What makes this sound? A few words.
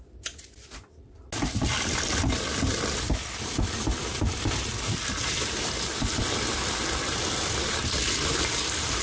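water tap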